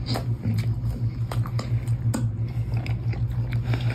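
A man chewing a mouthful of meat pilau, with soft, irregular chewing clicks over a steady low hum.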